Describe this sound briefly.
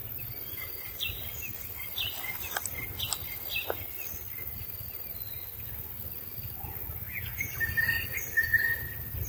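Birds chirping again and again in the background, short high calls throughout, with scattered light clicks.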